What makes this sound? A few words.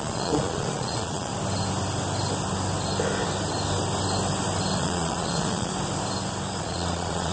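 insects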